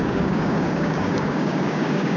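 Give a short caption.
Ocean waves and wind buffeting the microphone on open water: a steady, noisy rush.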